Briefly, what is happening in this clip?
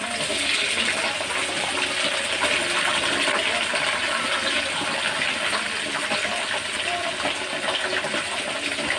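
Cut vegetables sizzling as they go into hot oil in a wok.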